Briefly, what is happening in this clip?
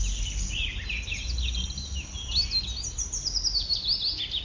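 Birds singing, with a steady stream of chirps and warbles over a low background hum.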